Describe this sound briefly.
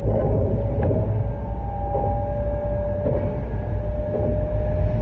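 E259 series Narita Express electric train running: a steady rumble under a motor whine that rises slowly in pitch.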